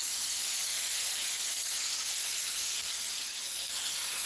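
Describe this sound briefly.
Marinated lamb chops frying in hot oil and butter in a nonstick pan.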